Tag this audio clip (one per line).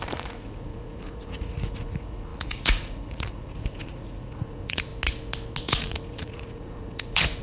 breaking
tree
branch